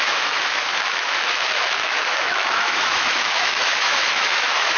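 A crowd applauding: steady, dense clapping.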